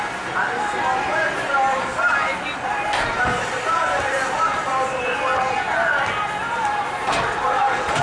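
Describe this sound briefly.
Oversized over-inflated footballs thrown at a football-toss target board, hitting it with three sharp knocks.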